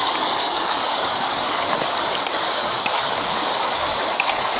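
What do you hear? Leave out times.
Small rocky mountain creek rushing and splashing over stones in a steady rush, with scattered sharp clicks.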